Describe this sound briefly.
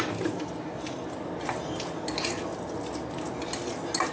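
Metal utensil clinking and scraping against a glass bowl while mashing and mixing potato and beef, with irregular sharp clinks, a few of them louder, over a steady low hum.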